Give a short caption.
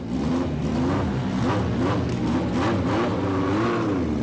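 Air-cooled inline-four engine of a classic racing superbike being revved hard, the pitch rising and falling with a run of sharp throttle blips.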